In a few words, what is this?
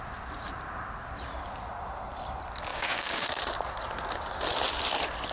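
plastic bag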